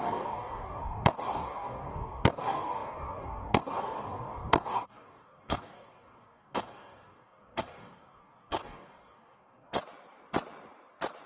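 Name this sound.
pistol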